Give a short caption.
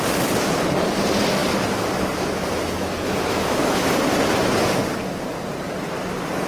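Rough surf and breaking waves with wind buffeting the microphone.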